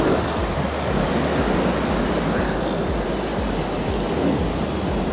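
Ocean surf and wind on the microphone: a steady rushing noise with a rough low rumble.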